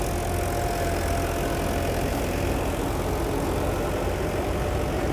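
Mahindra Arjun 555 four-cylinder diesel tractor driving a PTO-powered paddy thresher, the engine and thresher running together at a steady, even load with no pauses.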